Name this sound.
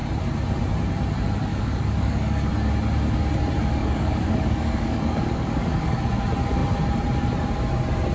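truck engine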